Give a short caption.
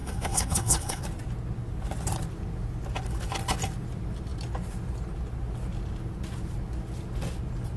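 Brush and paper wipe scrubbing a circuit board in irregular scratchy strokes, cleaning rosin flux residue off with isopropyl alcohol.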